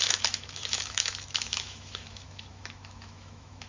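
A protein-ball wrapper crinkling and tearing as it is opened by hand. The crackling is busy for the first couple of seconds, then thins to a few scattered crinkles.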